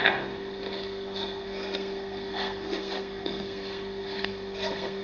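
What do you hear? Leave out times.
Hands rubbing and kneading damp semolina in an enamel bowl: soft, scratchy rustling made of many small crackles.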